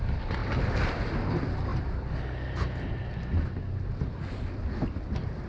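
Wind buffeting the microphone on a boat at sea, over a steady low rumble, with a few faint knocks and clicks.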